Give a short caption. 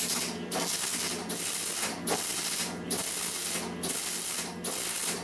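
Electric arc welding on a steel hatchet head.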